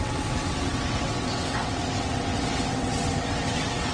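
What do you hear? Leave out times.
Plastics-processing machinery running steadily, a hum of several steady tones under an even mechanical noise.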